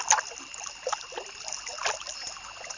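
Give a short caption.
Ballpoint pen scratching on paper in quick, short, irregular strokes, heard close up, with a steady faint high whine underneath.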